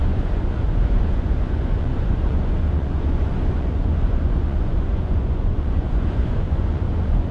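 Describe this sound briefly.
Scania R450 lorry's 13-litre six-cylinder diesel and tyres running at a steady pace: an even, deep rumble with no gear changes or changes in speed.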